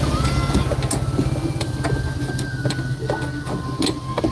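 A few sharp metallic clicks and taps as a spark plug socket is worked against a motorbike engine, the clearest about a second in and near the end, over a steady low mechanical hum.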